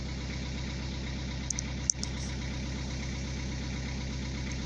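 Narrowboat's engine running steadily at low cruising speed, an even low drone. A single sharp knock about two seconds in, with a few faint high clicks around it.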